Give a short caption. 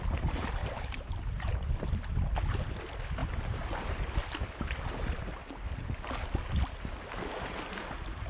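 Wind buffeting the microphone over water lapping and splashing against an inflatable kayak paddled through choppy sea.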